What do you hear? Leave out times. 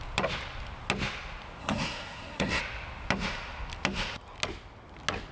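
A wooden peg being driven into a cedar pole with a hatchet.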